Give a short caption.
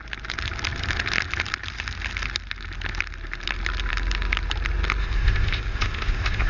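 Rain and spray from the wet track spattering on an onboard kart camera, a dense steady crackle, over a constant low rumble of wind and engine; the kart's faint engine note rises a few times as it accelerates out of corners.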